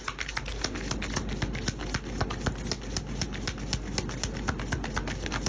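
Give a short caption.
A deck of cards being shuffled by hand.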